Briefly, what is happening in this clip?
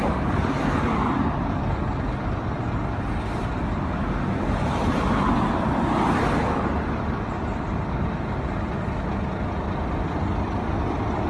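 Diesel engine of a Scania fire engine running as it pulls out and drives off, mixed with road traffic.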